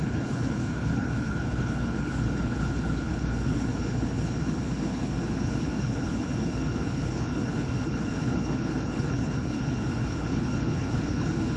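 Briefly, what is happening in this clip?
Cabin noise of a Boeing 737-800 climbing after takeoff: its CFM56-7B turbofan engines at climb power, a steady roar strongest in the low end, with a faint whine that drifts slightly in pitch.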